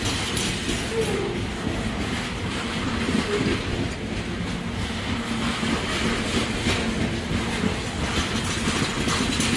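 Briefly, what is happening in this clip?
A string of high-side open-top freight gondola cars rolling past at close range: a steady noise of steel wheels on rail.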